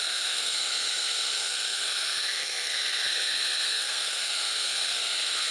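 Heavy hailstorm: hail and rain pouring down in a loud, dense, steady hiss.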